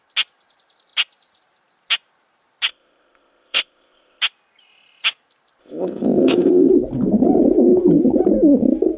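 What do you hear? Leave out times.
Added soundtrack loop, not the drone itself.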